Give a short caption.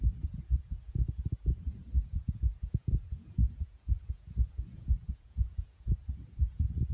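Human heartbeat recorded close up.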